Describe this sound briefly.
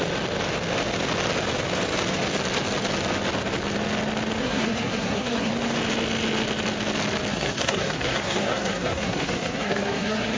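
Motorcycle engine running at cruising speed over a steady rush of wind noise. The engine note rises and falls gently with the throttle.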